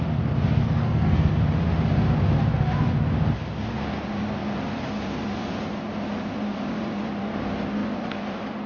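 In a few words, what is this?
engine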